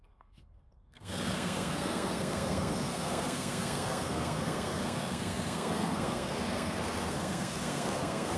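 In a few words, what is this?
pressure washer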